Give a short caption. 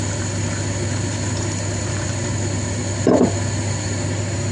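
Steady low hum throughout.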